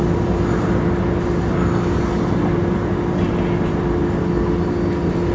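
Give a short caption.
SEPTA Kawasaki light-rail trolley running on street track: a steady motor hum with wheel and rail noise throughout.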